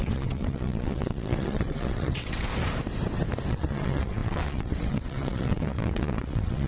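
Steady wind noise buffeting the microphone of a motorcycle at riding speed, with road and vehicle noise underneath.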